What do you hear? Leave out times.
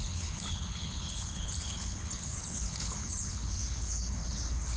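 Outdoor riverside ambience: birds chirping now and then over a steady high insect drone and a low rumble.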